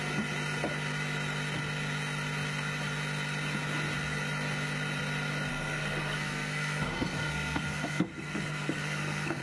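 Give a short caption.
Steady hum and hiss inside the cab of steam locomotive #58.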